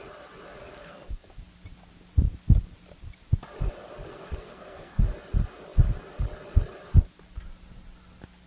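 Milling machine spindle drilling a 13/64-inch hole, the cutting heard as two spells of steady rasping noise, with a series of dull low thumps between and during them. A faint steady motor hum remains once the cutting stops, shortly after the halfway point.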